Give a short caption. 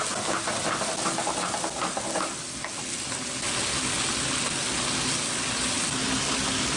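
Sundae and perilla leaves sizzling as they are stir-fried in a hot pan, with a utensil clacking and scraping against the pan now and then.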